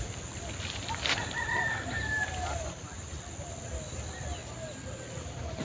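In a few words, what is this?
bird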